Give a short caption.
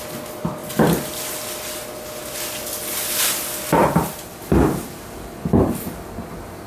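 Knocks and thumps from a person clambering over artificial rockwork.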